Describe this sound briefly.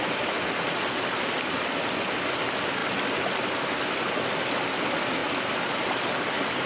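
Mountain river rushing over rocks.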